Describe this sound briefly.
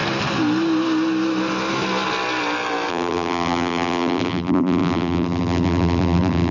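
Mud racing trucks' engines revving high under load, the pitch winding up, holding and falling off in several pulls as each truck runs the mud pit.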